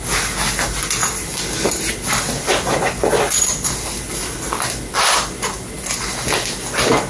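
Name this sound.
purse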